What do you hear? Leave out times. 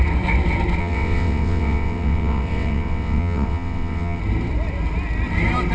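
Dodge Viper's V10 engine running at low speed as the car rolls along, a steady low rumble.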